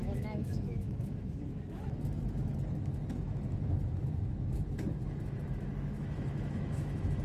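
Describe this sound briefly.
Engine and road noise of a moving road vehicle: a steady low drone, with a faint high whine that comes and goes and a few brief knocks.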